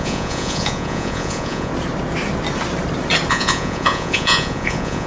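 A small plastic spoon clicking against a porcelain bowl as a toddler feeds herself: a scatter of short, sharp clicks in the second half, the loudest about three-quarters of the way through.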